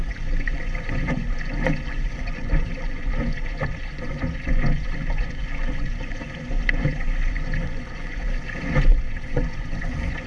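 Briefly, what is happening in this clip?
Water rushing and splashing along a sailing dinghy's hull at speed, with gusting wind buffeting the camera microphone in an uneven low rumble that swells and drops.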